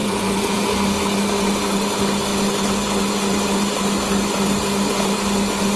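Electric stand mixer (dough kneader) running steadily with a constant motor hum, beating mashed potato and starch into potato-chop dough.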